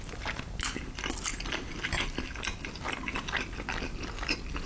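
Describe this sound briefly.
Close-miked chewing of chicken piccata and angel hair pasta, with sharp clicks now and then from a metal fork on a wooden board.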